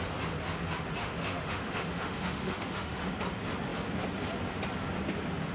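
Coaches of a steam-hauled train, behind A1 Pacific 60163 Tornado, rolling past close by. Their wheels click over the rail joints several times a second over a steady low rumble.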